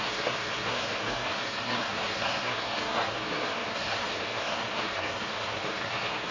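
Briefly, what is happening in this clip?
Steady rushing noise of moving river water and wind on the microphone, with no clear engine tone.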